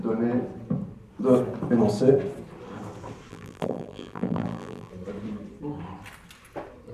Centre, Ottignies-Louvain-la-Neuve, Belgique - A course of electricity
In the very big Agora auditoire, a course of electricity. In first, a pause, and after, the course.